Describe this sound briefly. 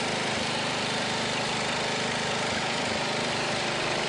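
Massey Ferguson garden tractor's small engine running loud and steady, close up, as the tractor is driven through mud.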